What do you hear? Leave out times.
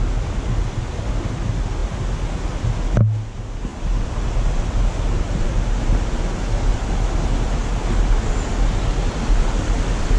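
Steady rush of water, with wind rumbling on the microphone.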